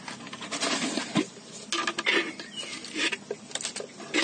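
Irregular light clicks and knocks, a few of them sharper, with brief rustling in between.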